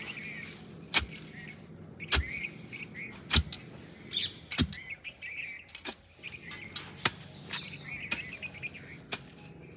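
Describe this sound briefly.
Small birds chirping throughout.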